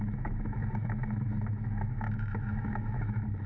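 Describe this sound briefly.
DN iceboat sailing: its runners running over the ice, giving a steady low drone carried through the wooden hull, with a constant fine crackle.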